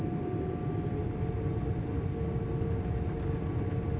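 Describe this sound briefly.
Boeing 777-300ER's GE90 jet engines heard from inside the cabin over the wing: a steady whine over a low rumble.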